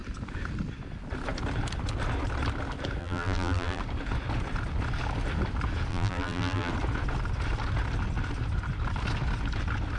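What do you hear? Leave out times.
Mountain bike riding fast down a singletrack trail, heard on a GoPro: a steady rush of wind on the microphone and tyre noise, with frequent small clatters from the bike over roots and stones.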